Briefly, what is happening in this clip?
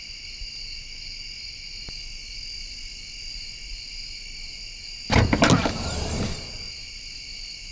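Crickets chirring steadily.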